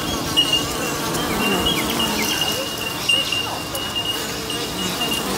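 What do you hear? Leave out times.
Honey bees humming around their nest in a tree hollow, with the buzz of single bees rising and falling as they fly past close by. A thin, steady high tone runs behind it, broken by short gaps.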